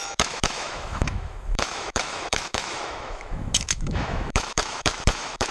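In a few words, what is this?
pistol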